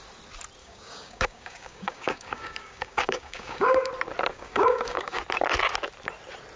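A dog barks twice, about a second apart, among sharp knocks and rubbing from the camera being handled close to the microphone.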